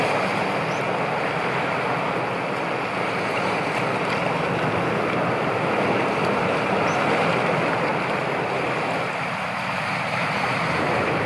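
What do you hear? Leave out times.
Wind and a choppy sea: a steady rushing wash of waves, swelling and easing a little, with wind.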